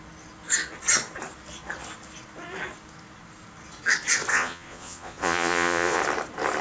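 Pug puppy yipping and growling in play, in short separate sounds, with a louder, longer burst of noise a little past halfway through.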